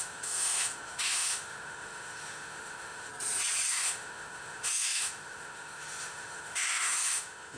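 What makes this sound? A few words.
airbrush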